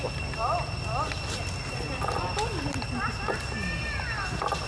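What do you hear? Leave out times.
Macaques calling softly: short rising-and-falling squeaks and chirps at irregular intervals.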